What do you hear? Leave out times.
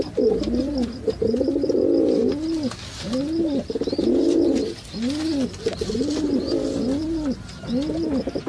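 A flock of domestic pigeons cooing continuously.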